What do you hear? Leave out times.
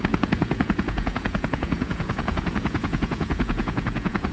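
Light helicopter hovering just above the ground, its main rotor beating in a fast, steady chop that starts abruptly.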